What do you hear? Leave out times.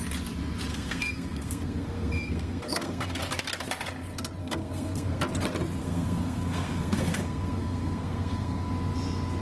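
Coins clinking into a vending machine's coin slot, with a run of sharp mechanical clicks, over the steady drone and hum of a ferry's engines and the machine.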